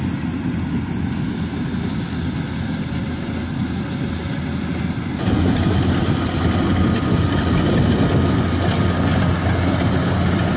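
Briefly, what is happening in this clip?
Rice combine harvester running as it cuts, a steady engine hum with the rattle of its cutting and threshing machinery.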